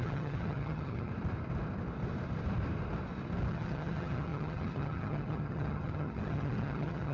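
Mascletà barrage of masclets (thunder firecrackers) going off in rapid succession, the bangs running together into a continuous, very loud rumble with no pauses.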